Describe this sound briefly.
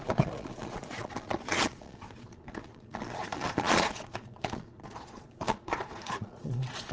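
Trading-card pack wrappers crinkling and tearing as a hobby box of packs is handled and opened by hand, in irregular bursts.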